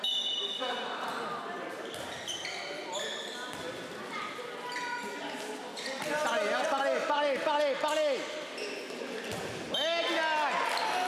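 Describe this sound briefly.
A handball bouncing repeatedly on a wooden sports-hall floor amid players' shouting voices, all echoing in the large hall.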